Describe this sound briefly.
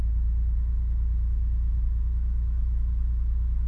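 Scattered knocks and clicks.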